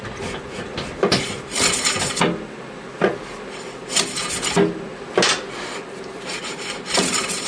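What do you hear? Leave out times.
Vespa front brake disc turning against the caliper.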